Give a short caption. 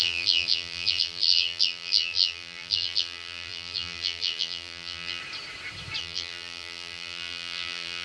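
Bearded reedlings calling: a quick series of short, sharp, high 'ping' calls.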